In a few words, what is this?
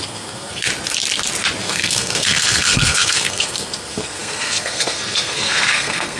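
handling noise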